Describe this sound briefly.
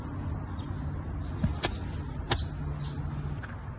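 Gloved hands working in garden soil: a few sharp clicks and taps over a low steady rumble.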